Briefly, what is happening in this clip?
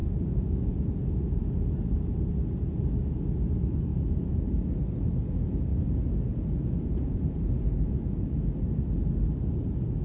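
Steady rumble of engine and airflow noise heard inside an Airbus A320 cabin in flight on the approach to landing.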